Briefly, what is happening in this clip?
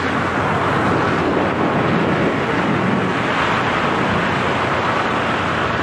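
Steady rush of air on a skydiving camera's microphone during freefall: a continuous, even wind roar with no pauses.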